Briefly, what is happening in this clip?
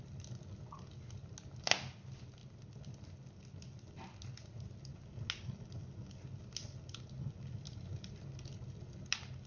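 Wood fire burning in a fireplace, crackling: a steady low rumble of flames with scattered sharp pops and snaps.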